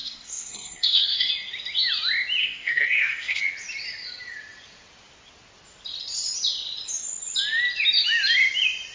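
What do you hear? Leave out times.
Small songbirds singing.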